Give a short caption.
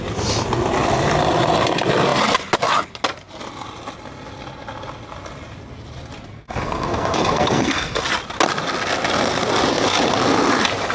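Skateboard wheels rolling over concrete and asphalt, the rolling noise rising and falling, broken by repeated sharp clacks of the board's tail popping and the board landing. The sound changes abruptly at two cuts between separate takes.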